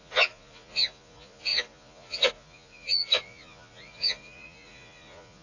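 Peregrine falcons calling at the nest: a run of about six short, sharp calls roughly two-thirds of a second apart, with a thin drawn-out whistle in the middle. The calls stop a little past four seconds in.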